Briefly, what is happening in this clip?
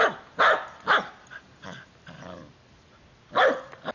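White poodle-terrier dog barking in short, sharp barks that come in irregular clusters.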